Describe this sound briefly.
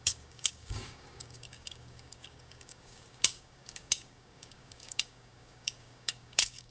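A small screwdriver prying and tapping at the plastic chassis and trucks of an HO scale Kato SD40-2 model locomotive, making a string of sharp, irregular clicks and ticks over a faint steady low hum.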